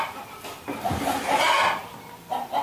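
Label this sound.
chicken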